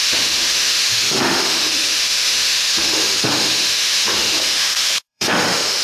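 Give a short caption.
Steady hiss of bottling-line machinery.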